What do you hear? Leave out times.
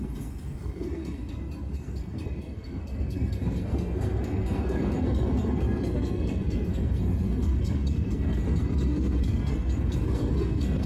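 Union Pacific freight locomotive's horn sounding the grade-crossing signal, long, long, short, long, over the ringing of a RACO mechanical crossing bell.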